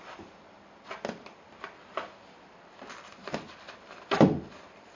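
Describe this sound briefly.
A cat clawing and biting a roll of toilet paper: scattered bursts of paper rustling and scratching.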